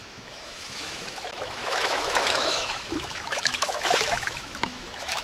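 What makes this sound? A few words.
water splashing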